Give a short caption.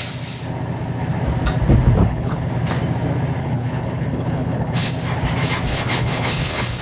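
Yamaha Bear Tracker 250 quad's single-cylinder engine running steadily after a carburettor rebuild, with sharp cracks now and then.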